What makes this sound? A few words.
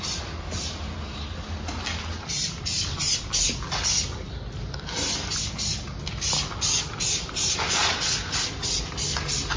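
hoof rasp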